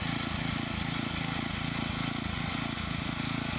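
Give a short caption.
Walk-behind garden tiller's small gas engine running steadily under load as it tills soil.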